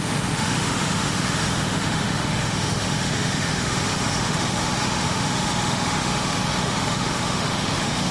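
Small engine of a walk-behind two-wheel tractor running steadily as it pulls a plough, cutting a furrow through grassy soil.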